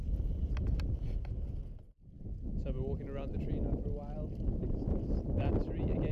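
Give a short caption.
Strong wind buffeting the camera microphone: a loud, steady low rumble.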